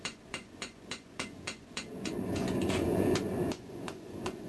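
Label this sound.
hammer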